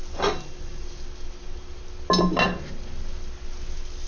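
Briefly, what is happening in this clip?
Metal clanks on cast iron as a Lodge cast-iron Dutch oven is being lidded.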